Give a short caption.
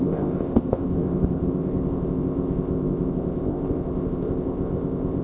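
Car driving, heard from inside the cabin: a steady low rumble of road and engine noise.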